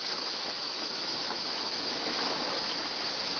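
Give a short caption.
Small waves washing into the edge of melting lake ice, the loose ice fragments tinkling and clinking together in a dense rain-like patter.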